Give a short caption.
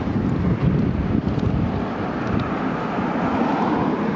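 Steady wind rush over the microphone while riding a mountain bike, mixed with the bike's tyre and rolling noise.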